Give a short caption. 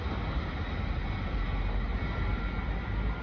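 Stadler FLIRT electric multiple unit accelerating away: its traction motors give a faint whine that rises slowly in pitch over a steady low rumble as the train draws off into the distance.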